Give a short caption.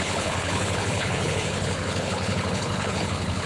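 Mahindra Bolero Pickup's diesel engine idling steadily, with an even low-pitched pulse.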